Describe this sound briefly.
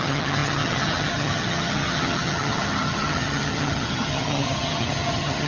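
Fire engine's diesel engine running as the truck pulls away.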